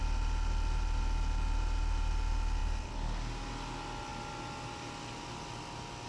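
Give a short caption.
Day & Night CVH8 variable-speed heat pump outdoor units running in cool mode: the condenser fan's steady rush with a steady high whine.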